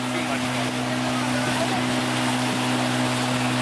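Outboard motor of a small open boat running at a steady cruising speed, a constant low drone under a loud rush of wind and water. It stops abruptly just before the end.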